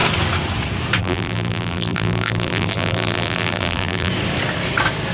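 Scattered light clicks and knocks of plastic containers being handled, over a steady low background hum.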